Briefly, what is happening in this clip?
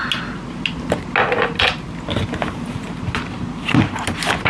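Things being picked up and put down on a desk: scattered clicks and light knocks of glasses, a clear plastic sheet and a notebook against the tabletop, with short bursts of rustling from the plastic and paper.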